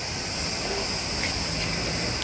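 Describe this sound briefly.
Insects chirring steadily in a high, even drone.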